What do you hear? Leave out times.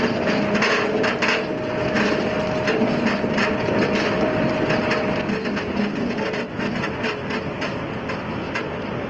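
A load of sugar beet sliding and tumbling out of a truck tilted on a tipping platform, a dense, continuous clatter of many knocks as the roots pour into a concrete pit.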